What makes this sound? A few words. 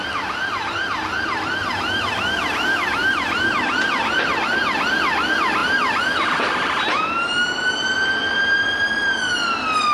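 ambulance siren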